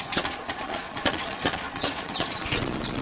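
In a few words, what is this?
toy motor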